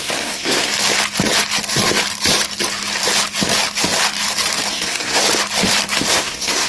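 Hands in thin disposable plastic gloves tossing blanched scallions with toasted seaweed flakes and seasoning in a plastic bowl: irregular crinkling of the gloves and rustling of the greens, in quick uneven strokes. A faint steady hum runs underneath.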